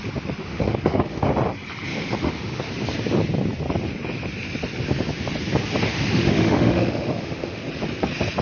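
Strong wind buffeting the microphone over the rush of sea waves surging onto a coastal road, with water hissing as it sheets across the tarmac. The rush swells loudest about two-thirds of the way through.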